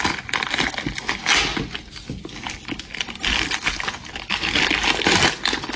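Clear plastic packaging bags crinkling and rustling as they are handled in gloved hands, with one sharp, loud snap about a second in.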